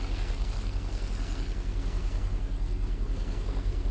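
Catamaran underway: a steady low motor drone with an even fast pulse, under a constant rush of water along the hull.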